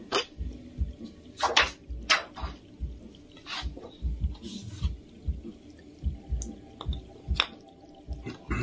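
Instrumental hip-hop backing beat: a deep kick drum pulsing steadily, with scattered sharp clicks over it. A low held tone joins about two-thirds of the way through.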